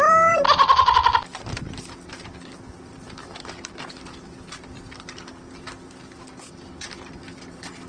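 A loud, high-pitched wail in rapidly pulsing bursts, partly gliding in pitch, that stops about one and a half seconds in. After it only a faint steady hum with light scattered ticks is heard.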